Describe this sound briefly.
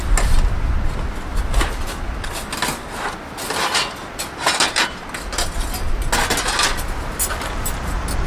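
Thin steel panels of a folding flat-pack firepit grill clinking and clacking as it is taken out of its carry bag and laid flat on grass, in a series of irregular sharp clinks. Gusts of wind rumble on the microphone now and then.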